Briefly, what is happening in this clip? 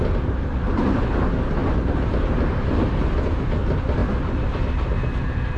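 Nankai Railway electric train running on the line, heard from inside the cab: a steady rumble of wheels on rail with occasional rail-joint clicks.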